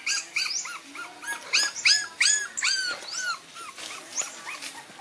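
Young puppy whimpering in a rapid run of short, high squeals, several a second, loudest in the middle and trailing off near the end, over faint wet clicks of lapping milk.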